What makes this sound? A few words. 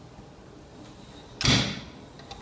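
hand sealer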